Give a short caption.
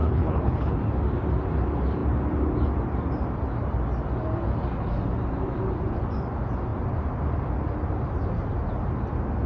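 Outdoor ambience.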